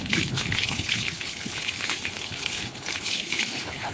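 Water from a garden hose gushing and splattering onto a wet concrete floor and into a potted plant, a steady, crackly splashing.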